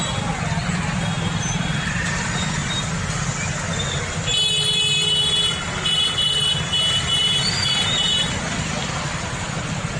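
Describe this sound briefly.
Street traffic of motorcycles and cars with a steady low engine hum.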